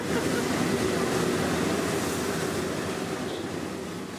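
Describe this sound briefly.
Steady roar of a commercial wok kitchen: high-pressure gas wok burners and the extractor hood.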